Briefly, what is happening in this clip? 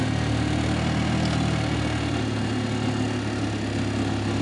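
Engine of the vehicle the recording is made from, running steadily with a low hum, heard close on board.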